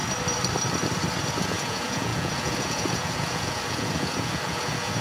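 An engine or motor running steadily with a low rumble.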